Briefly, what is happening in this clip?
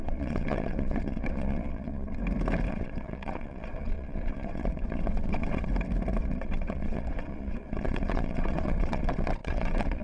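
Mountain bike rolling fast down a gravel trail: tyres crunching over loose stones, with frequent knocks and rattles as the bike hits rough ground, under a steady low wind rumble on the microphone.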